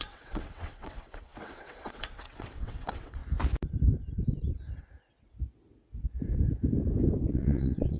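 A walker's footsteps and rustling on a dirt trail, with the phone being handled, for the first few seconds. After a sudden cut comes open-field ambience: low wind rumble on the microphone, a faint steady high tone and a few faint chirps.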